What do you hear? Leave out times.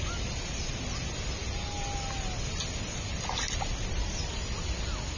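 Outdoor pondside ambience: a steady high-pitched hiss over a low wind rumble.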